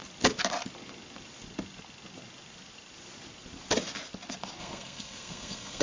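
Scissor blade tip scraping and picking at a clear plastic security seal tab on a cardboard kit box: a handful of short, sharp scrapes and clicks a second or two apart.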